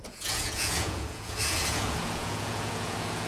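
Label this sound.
car engine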